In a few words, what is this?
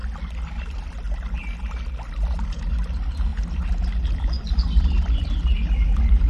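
bird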